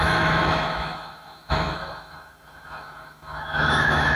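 A man sighing and breathing out heavily through a respirator mask: a long breath fading out about a second in, a single sharp click near the middle, then another long breath near the end.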